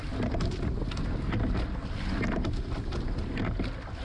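Rowing shell underway: oars splashing and knocking in a steady stroke rhythm, over water rushing along the hull and heavy wind on the microphone.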